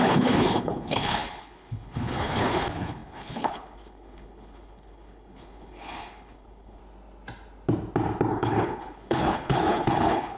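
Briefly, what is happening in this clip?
Hammer driving small nails into a thick wooden board on a workbench. It comes as several runs of quick, sharp taps with pauses in between.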